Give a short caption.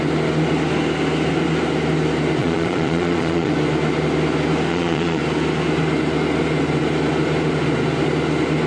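Truck engine idling steadily with an unchanging low hum.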